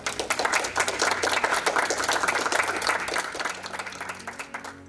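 Small audience applauding, a dense patter of hand claps that tapers off near the end.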